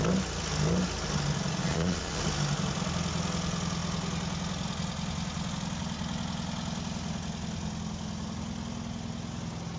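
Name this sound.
car engine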